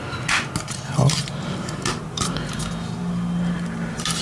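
Hard plastic clicks and knocks, about five spread over a few seconds, from a plastic model kit's transport platform as its extendable supports are pushed back in one by one.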